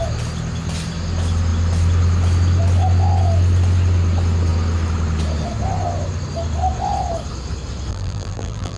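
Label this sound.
dove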